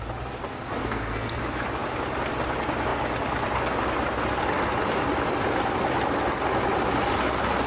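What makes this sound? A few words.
bulldozer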